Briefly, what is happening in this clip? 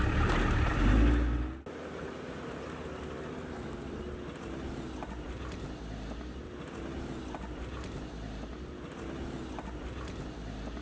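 Land Rover Defender driving on a rough mountain dirt road, its engine running steadily, in several cut-together stretches.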